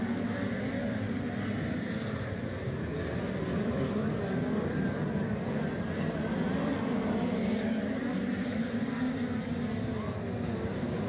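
Several dirt-track race cars lapping a speedway oval at race speed: a continuous loud engine drone whose pitch rises and falls as the cars accelerate, lift and pass.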